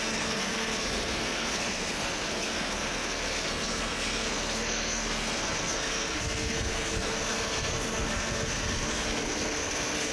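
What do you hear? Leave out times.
Hydraulic cardboard baler and its infeed conveyor running: a steady mechanical hum and hiss.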